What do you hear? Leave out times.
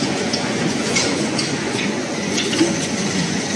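Automatic rigid box making machine running: a steady mechanical hum with frequent irregular clicks and clacks from its moving parts, and a thin high whine.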